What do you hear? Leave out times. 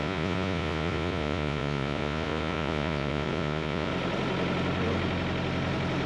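Narrowboat's diesel engine running steadily under way, a constant low drone.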